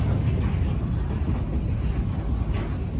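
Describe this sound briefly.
Freight train's covered hopper cars rolling past: a steady low rumble of steel wheels on rail.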